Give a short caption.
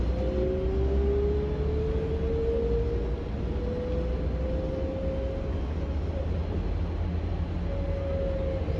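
Cabin sound of a 2008 New Flyer D40LF diesel city bus under way: a steady low engine and road rumble, with a drivetrain whine that falls as the bus slows and climbs again as it picks up speed.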